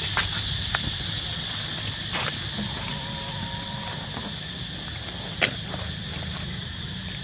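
Steady high-pitched drone of insects, with a low rumble beneath and a few sharp clicks, the loudest near the end.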